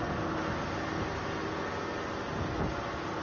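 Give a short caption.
Caterpillar 740B articulated haul truck's C15 diesel engine idling steadily.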